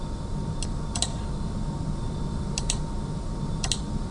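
A few faint, sharp clicks, about four in all and irregularly spaced, over a low steady hum.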